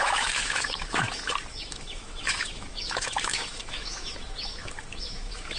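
Hands groping and stirring in shallow muddy water, sloshing and splashing irregularly with sharp wet slaps.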